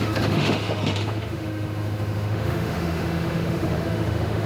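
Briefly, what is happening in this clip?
JCB 3DX backhoe loader's diesel engine running under hydraulic load as the backhoe bucket digs murum (gravelly soil) and loads it into a tractor trolley. Soil and stones scrape and clatter against the bucket. The engine note dips briefly a few times as the arm moves.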